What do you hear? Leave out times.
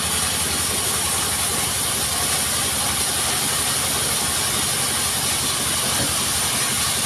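Engine of a small portable log sawmill running steadily at a constant speed, with a steady high hiss above it.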